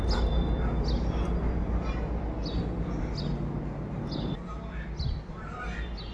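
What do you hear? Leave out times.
Kitchen knife slicing soft soya dough on a wooden chopping board.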